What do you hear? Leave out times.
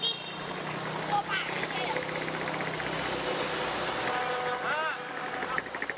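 A motor vehicle passing on the road.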